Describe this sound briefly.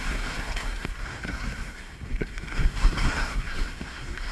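Skis scraping and hissing over packed snow on a downhill run, with wind noise on the camera microphone and occasional sharp knocks as the skis and camera take bumps. Fairly faint.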